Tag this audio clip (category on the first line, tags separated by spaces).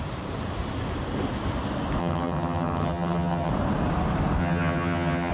Soundscapes > Urban
vehicle bus